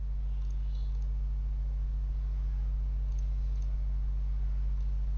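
Steady low hum under about half a dozen faint, sharp computer mouse clicks.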